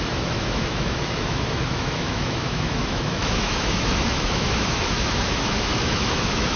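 Waterfall's steady rush of falling water, with its hiss growing suddenly brighter about three and a half seconds in.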